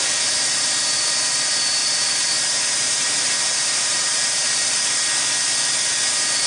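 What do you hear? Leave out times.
Industrial band saw for cutting metal sheet and plate, running steadily through a thick metal slab: an even, high-pitched hiss with a faint steady whine in it.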